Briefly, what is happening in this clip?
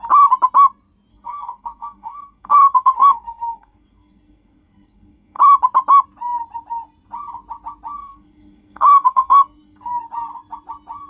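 Zebra dove (perkutut) cooing.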